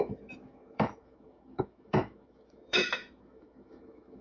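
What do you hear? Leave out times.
Icing spatula clinking and scraping against a metal mixing bowl while scooping up buttercream frosting: several sharp clinks in two clusters, with softer scrapes between them.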